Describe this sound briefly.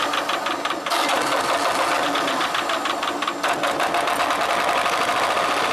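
Diesel engine on a 1986 Ford F8000 vacuum truck, just restarted and idling.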